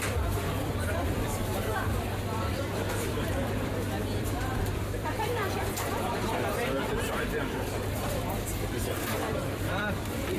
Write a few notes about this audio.
Walk on the Market next to Grande Notre Dame, first outdoor, than indoor, binaural recording.